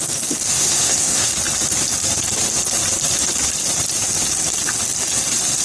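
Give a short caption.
Hot oil sizzling as panko-breaded pieces are deep-fried in a frying pan.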